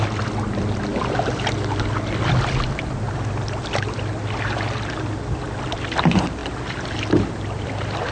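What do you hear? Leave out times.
Paddling sounds from a small Pelican fishing kayak: a double-bladed paddle working the water, with a few sharp knocks.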